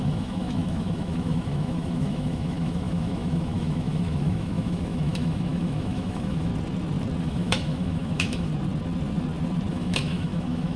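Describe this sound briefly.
Pork adobo simmering in a pot on the stove, its bubbling sauce giving scattered pops and spits over a steady low hum.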